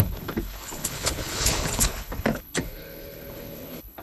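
Clicks and knocks of things being handled inside a Dodge minivan, then about three seconds in a quieter, steady electric-motor hum like a power window running.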